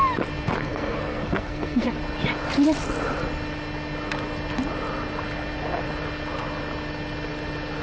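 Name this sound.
child voice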